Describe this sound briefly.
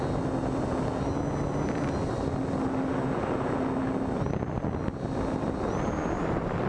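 Electric motor and propeller of an E-flite Timber RC plane running under power, heard from an onboard camera as a steady whine over wind rush.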